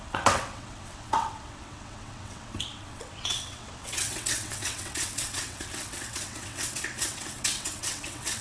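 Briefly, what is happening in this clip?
Seasoning a pan of tomato sauce: a few knocks and shakes of a salt shaker over the wok.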